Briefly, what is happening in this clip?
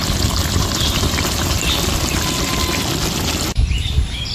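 Chicken and potato curry simmering in a large aluminium pot, a steady bubbling and sizzling.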